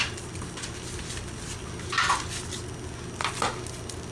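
Handling noise from albums and a photocard: a few brief rustles and a sharp light tap near the end, over a faint steady low hum.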